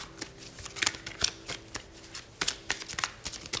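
A tarot deck being shuffled by hand: a run of quick, irregular card clicks and slaps.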